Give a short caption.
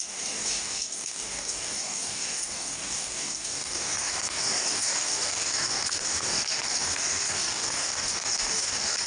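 Steady rain falling on leaves and plants, a continuous hiss with many separate drops ticking.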